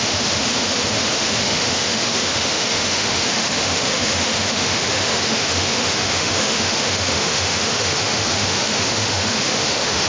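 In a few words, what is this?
stream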